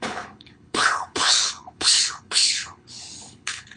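A child making a run of short breathy, whispered mouth noises, about seven in a row, with one longer hiss near the middle.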